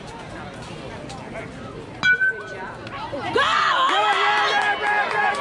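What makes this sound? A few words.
baseball bat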